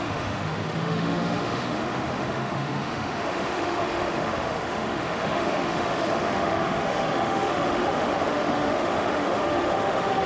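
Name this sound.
truck engine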